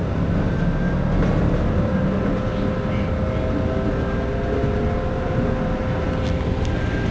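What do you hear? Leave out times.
Heuliez GX 327 city bus standing at a stop with its engine idling: a steady hum with faint whining tones.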